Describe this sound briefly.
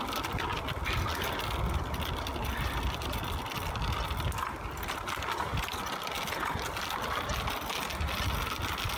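Bicycle riding along a paved farm track: irregular clicking and rattling, over a steady low rumble of wind on the microphone.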